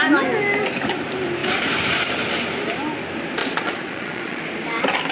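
River gravel tipped and spread across mesh sifting screens, the stones rattling and clinking, with a rush of pouring about one and a half seconds in and sharp clicks of stones near four and five seconds. Children's voices are heard briefly.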